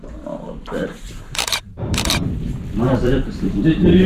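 A man quietly murmuring a short prayer, with two brief rushes of noise about halfway through.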